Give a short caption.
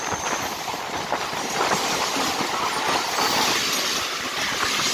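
Mumbai suburban local electric train running at speed, heard from aboard: a steady rush of wheels on rail with rapid clicking over the rail joints.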